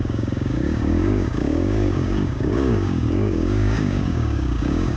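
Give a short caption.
Husqvarna enduro dirt bike engine, close up from the handlebars, revving as the bike climbs a rocky trail, its pitch rising and falling with the throttle.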